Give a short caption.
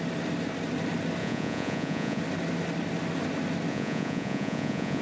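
Helicopter in cruise flight heard from inside the cabin: a loud, steady engine and rotor drone with a few constant whining tones over it.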